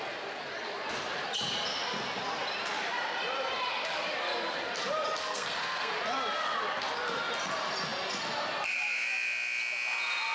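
Gymnasium basketball game sound: crowd voices and shouts, sneakers squeaking and a ball bouncing on the hardwood court as play moves up the floor. About nine seconds in the sound changes abruptly and a steady high-pitched tone comes in.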